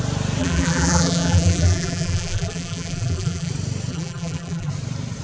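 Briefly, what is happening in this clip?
Road traffic.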